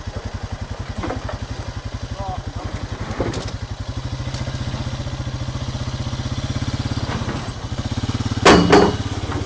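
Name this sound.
engine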